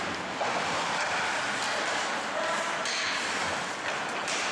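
Ice hockey game sounds: skate blades scraping the ice and several sharp knocks of sticks and puck, over a steady hiss of rink noise.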